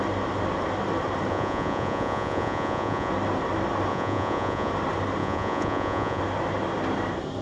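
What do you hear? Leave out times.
Metal lathe running in screw-cutting mode, its gear train and imperial lead screw driving the carriage with the half nuts engaged while it cuts a 3.5 mm pitch thread in steel.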